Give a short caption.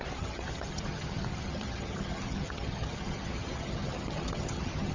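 Heavy rain falling steadily on floodwater and foliage.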